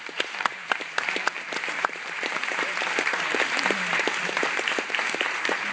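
Audience applauding. Loud single claps close by at first, swelling after about two seconds into dense, steady applause.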